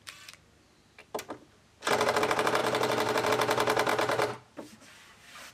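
Cordless impact driver hammering a screw down into plywood: a rapid, even rattling that starts a little over one and a half seconds in and lasts about two and a half seconds. A few faint clicks of handling come before and after it.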